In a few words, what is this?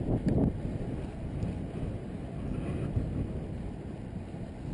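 wind noise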